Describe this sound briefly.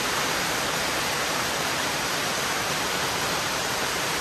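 Heavy rain pouring steadily, an even, unbroken hiss.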